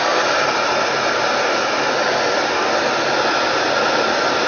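Handheld BaByliss hair dryer running steadily: a constant rush of air with a faint steady whine.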